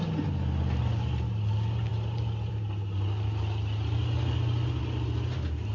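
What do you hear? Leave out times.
Chevrolet squarebody pickup's engine revving hard as the truck spins its tires climbing wet, slick granite rock.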